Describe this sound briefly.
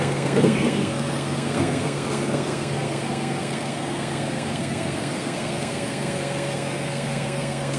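Steady drone and hum of a stationary C151 train's air-conditioning and on-board equipment while it stands at a station with its doors open.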